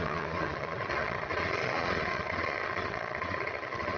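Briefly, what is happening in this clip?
Honda automatic scooter's single-cylinder fuel-injected engine running rough and stuttering, blipped up in short swells several times. The stutter is the fault being chased: it is bad at low throttle and clears at high throttle, and persists after a burnt ECU socket wire was repaired and the injector cleaned.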